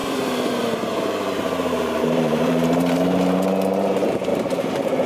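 Engine and exhaust of a tuned 750 whp Nissan GT-R, its 3.8-litre twin-turbo V6 running through a full aftermarket exhaust. The note falls gently, grows louder and holds steady from about halfway in as the car pulls away, then dips briefly near the end.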